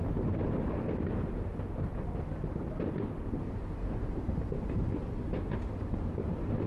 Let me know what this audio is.
Soundscapes > Urban
Fireworks, 5th Novemeber
ORTF recording off bonfire night in full swing in Glasgow's east end. Line Audio CM4's.
bonfire-night, city, cityscape, field-recording, fireworks